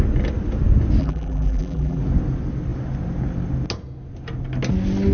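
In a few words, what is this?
motor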